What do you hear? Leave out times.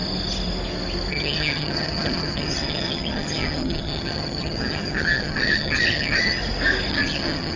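Red-whiskered bulbuls giving short, scattered chirping calls over a steady high drone of insects.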